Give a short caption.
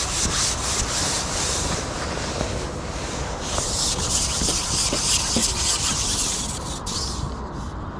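Carbon fishing pole being slid along, a rubbing, hissing scrape in two long stretches with a short break between them.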